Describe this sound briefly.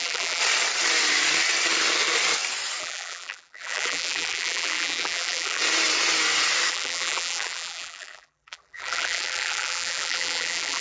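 Worx WG324E 20 V cordless mini chainsaw cutting into a thin wooden stump.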